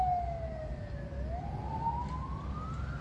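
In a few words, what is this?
siren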